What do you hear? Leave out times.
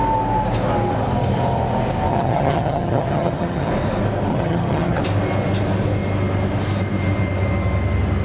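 Toyohashi Railway T1000 low-floor tram running, heard from inside the car: a steady low hum and rumble from the running gear.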